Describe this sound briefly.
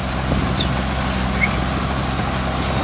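Heavy diesel engines of a dump truck and bulldozer running steadily.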